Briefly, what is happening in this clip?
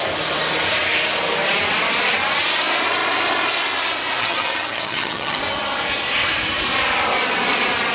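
Model jet's P220 turbine engine running steadily under power, a loud continuous jet rush with a faint high whine, its sound sweeping and swirling up and down in pitch as the jet passes back and forth overhead.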